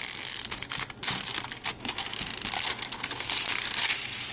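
Clear plastic cover film being peeled back from a glue-coated diamond painting canvas, crinkling and crackling with scattered sharp clicks as it comes away from the glue.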